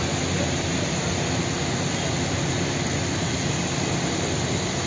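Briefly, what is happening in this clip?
Heavy rain pouring steadily onto a wet road and trees, a dense unbroken hiss.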